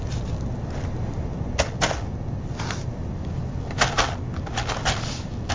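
Footsteps of a sable crunching in snow: a handful of short, irregular crunches over a steady low rumble.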